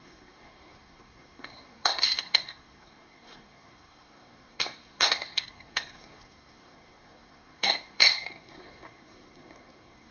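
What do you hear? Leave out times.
A metal spoon clinking and scraping against a ceramic bowl as grated cheese is knocked out into a pan of sauce, in scattered clusters of short sharp clicks with quiet gaps between.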